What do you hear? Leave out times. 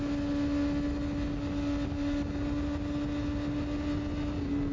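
Sport motorcycle engine, heard from onboard, running at high, steady revs.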